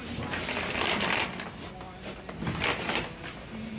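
Heavy eyelet curtains pulled shut along a metal curtain pole: the rings and fabric slide with a scraping rustle, once about a second in and again, more briefly, near three seconds.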